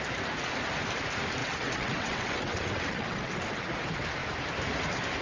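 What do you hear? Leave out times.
Steady rain, an even hiss of falling water with a few brief low rumbles.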